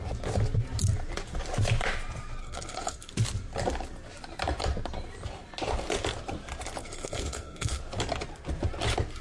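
Plastic shrink wrap on trading-card hobby boxes being slit with a folding knife and torn away, a run of irregular crinkling and tearing crackles with the odd knock of cardboard boxes being handled.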